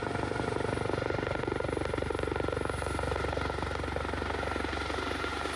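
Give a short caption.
Eurocopter Dauphin helicopter with a fenestron tail flying low past, its rotor and turbine engines running, with a steady whine over the rotor noise.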